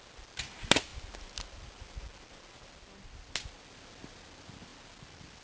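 A homemade wooden bow is shot, giving one loud sharp snap about a second in, with a few fainter clicks around it and another a couple of seconds later.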